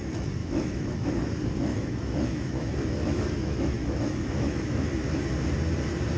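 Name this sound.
motorcycle engine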